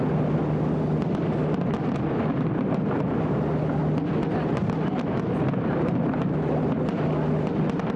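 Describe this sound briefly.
Fireworks finale barrage: many aerial shells bursting in rapid succession, a loud, unbroken rumble of bangs and crackle with no pause.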